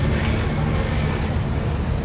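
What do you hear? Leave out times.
A boat engine running with a steady low rumble, with some wind noise on the microphone.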